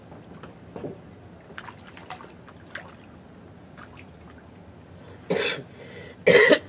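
A person coughing twice, short and harsh, about five and a half and six and a half seconds in; before that only faint scattered ticks.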